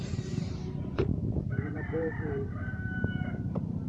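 A rooster crowing once in the background, a call of nearly two seconds starting about halfway through, over a few sharp knocks of a machete blade chopping into a coconut palm trunk.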